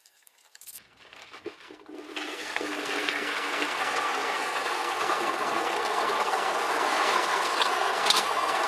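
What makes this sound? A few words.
water gushing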